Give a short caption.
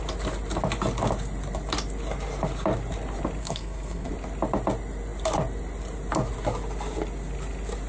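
Irregular light knocks and clicks of panels being handled and pressed into a wooden frame.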